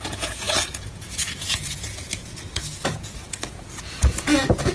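Pokémon trading cards being slid and shuffled between two hands: faint, scattered card-on-card clicks and light rustling.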